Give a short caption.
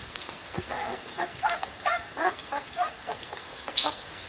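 Three-week-old Appenzeller Sennenhund puppies nursing.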